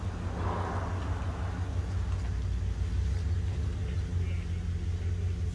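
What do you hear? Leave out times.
Steady low outdoor rumble.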